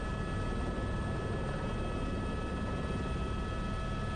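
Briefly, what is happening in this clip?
Airbus H125 (AS350 B3e Esquilo) helicopter running steadily: its turboshaft turbine and rotor give a constant low rumble with a steady whine of several high tones over it.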